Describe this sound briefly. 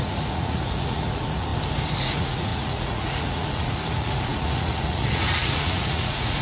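Raw beef burger patties sizzling on a hot Blackstone flat-top griddle.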